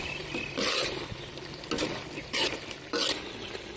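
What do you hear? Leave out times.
Chicken pieces with lemongrass and galangal stir-fried in a metal wok.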